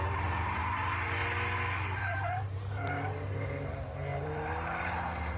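A sports car drifting: its engine revving up and down with the throttle over squealing tyres sliding on the pavement.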